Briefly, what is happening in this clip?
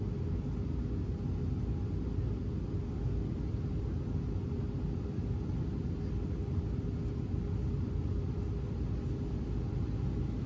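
Airbus A319-100 cabin noise in flight on approach: a steady low rumble of airflow and engine noise with a faint constant hum, unchanging throughout.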